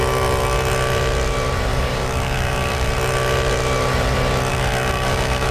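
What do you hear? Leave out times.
Battery-powered 60V cordless leaf blower running: the electric motor and fan give a steady whine over a rush of air.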